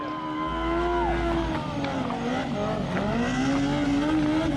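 A vehicle engine held at high revs during a burnout or donuts, with tyre squeal. The pitch sags about three seconds in, then climbs again.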